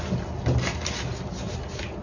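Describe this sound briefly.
Kitchen handling noises: a scattering of light knocks and rubbing as things are moved about on the counter.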